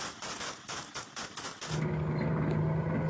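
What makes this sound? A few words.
gunfire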